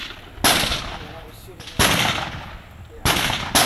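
Rifle shots fired from a kneeling position at a barricade: four shots, the first three about 1.3 seconds apart and the last quickly after the third. Each shot is followed by a long echo.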